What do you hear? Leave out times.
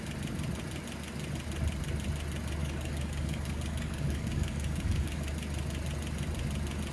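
Land Rover Series 3 2.25-litre petrol four-cylinder engine idling steadily with the rocker cover off, the exposed valvetrain clicking; a slight clack that the owner traces to valves 3, 4 and 7 needing their clearances reset.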